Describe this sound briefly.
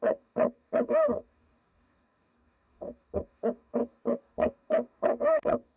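Male barred owl hooting in five quick bouts.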